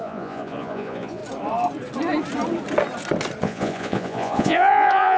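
Sharp clanks of steel swords striking plate armour in a run of quick blows during an armoured knight fight, over spectators' chatter, then a loud shout near the end.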